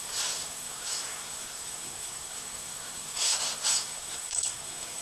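Two soft breaths into a close microphone, then a few sharp computer mouse clicks near the end.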